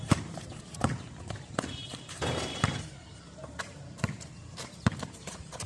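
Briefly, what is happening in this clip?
A basketball bouncing on a concrete outdoor court: sharp, irregularly spaced thuds as it is dribbled, with a few short high squeaks among them.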